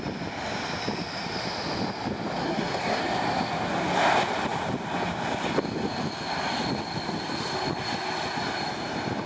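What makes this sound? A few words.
jet airliner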